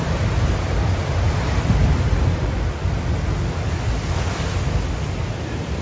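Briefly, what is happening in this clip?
Hurricane wind and heavy wind-driven rain making a steady, loud rushing noise, with a low rumble of wind buffeting the microphone.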